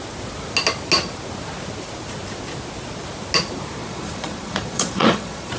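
A few light clicks and taps of a watercolour brush knocking against a glass water jar and a pan paint palette as it is rinsed and loaded with paint. The loudest click comes about four and a half seconds in.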